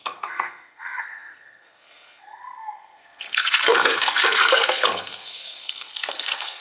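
Soaked orange peel shreds and juice poured from one steel pot into a larger steel pot, splashing loudly from about three and a half seconds in and easing off toward the end. A few light knocks come before it.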